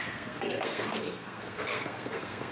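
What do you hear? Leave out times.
A plastic spatula stirring pork, long green chilies and coconut milk in a granite-coated nonstick pan.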